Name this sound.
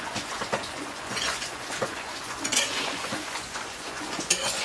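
frying pan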